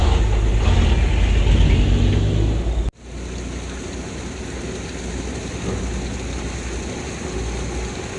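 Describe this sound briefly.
Swollen stream rushing over rocks: a steady rushing noise with a deep rumble.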